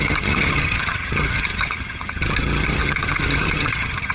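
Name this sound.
dirt bike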